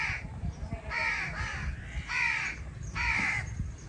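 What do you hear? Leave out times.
Crows cawing repeatedly, short harsh calls coming in runs of several at a time, over a low steady hum.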